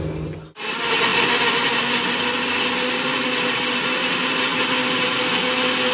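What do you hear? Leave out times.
Electric mixer grinder motor running steadily, its steel jar grinding tomatoes, green chillies, coriander, garlic and ginger into a wet paste.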